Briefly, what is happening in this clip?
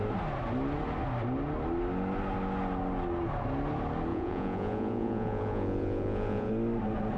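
A drift car's engine revving hard.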